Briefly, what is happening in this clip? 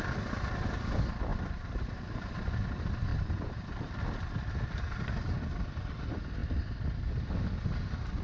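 Vehicle engine running steadily while driving an off-road trail.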